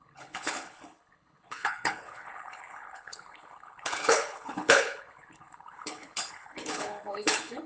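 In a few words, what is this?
pot lid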